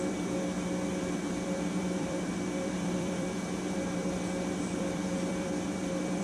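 Drive motor of a CNC-retrofitted Bridgeport Series I milling machine jogging the table slowly along one axis: a steady hum made of several fixed tones over a low hiss, with no change in pitch.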